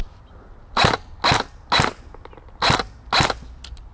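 Classic Army Scarab airsoft electric rifle firing six single shots, spaced about half a second to a second apart.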